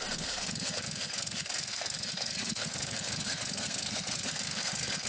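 Grumman Tiger's four-cylinder Lycoming O-360 aircraft engine, on an open test stand and turning a McCauley propeller, idling steadily just after starting on its first run after the build, a leak-check run.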